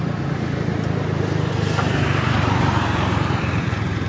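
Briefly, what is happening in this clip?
A motor vehicle passing.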